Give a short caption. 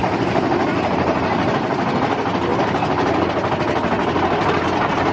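Mine-train roller coaster cars running along the track: a steady loud rumble and rattle of wheels on rails, heard from a seat on the train.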